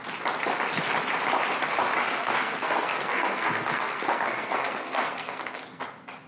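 Audience applauding, dense clapping that fades out about six seconds in.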